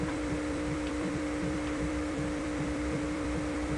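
A steady, even hum at one low pitch with a faint higher tone above it, over light background hiss.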